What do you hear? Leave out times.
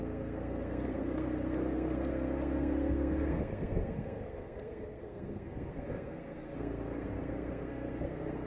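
Yamaha MT-15 motorcycle riding under throttle on a climbing mountain road.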